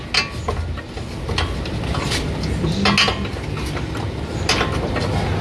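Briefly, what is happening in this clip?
Hand wrench working the ball-joint nut on a car's front lower control arm: irregular metal clicks and clinks in small clusters, over a low steady hum.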